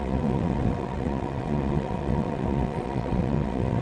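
Steady low hum of a parked car running, heard from inside the cabin.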